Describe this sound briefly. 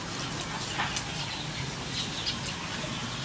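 Birds chirping and calling in short, scattered notes over a steady low outdoor hum.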